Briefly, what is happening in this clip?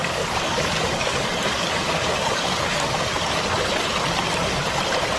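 A stream running steadily with a constant rushing sound.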